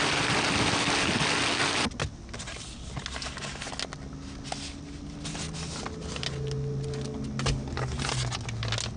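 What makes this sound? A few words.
car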